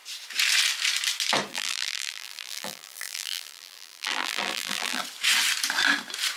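A glass jar being handled and its plastic screw lid twisted off, giving gritty scraping and rustling with light glass clinks, in two spells.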